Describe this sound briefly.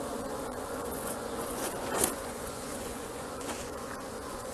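Swarm of Apis honeybees buzzing steadily, a dense mass of bees.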